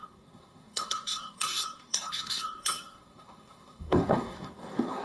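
Metal spoon clinking and tapping against a ceramic bowl while scraping seasoned chickpeas out of it, about eight ringing clinks over the first three seconds. About four seconds in, a louder rough scraping rub.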